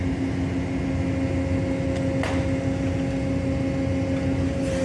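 Excavator's diesel engine running steadily at working speed, with one sharp knock about halfway through.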